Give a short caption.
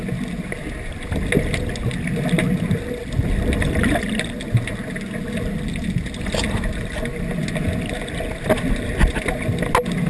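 Muffled underwater sound heard through a GoPro dive housing: a low wash of water rising and falling in slow swells, with scattered faint clicks.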